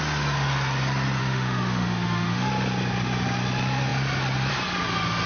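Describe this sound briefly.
Diesel engines of farm machinery running steadily close by: a tracked rice carrier loaded with sacks and a Kubota DC70 combine harvester. The engine pitch shifts slightly a couple of times, and a higher whine runs over it.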